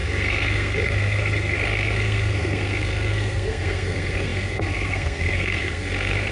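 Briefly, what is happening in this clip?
Distant UTB Universal tractor's diesel engine running steadily under load while ploughing, a low hum, with a continuous busy chattering of bird calls above it and a few sharp clicks.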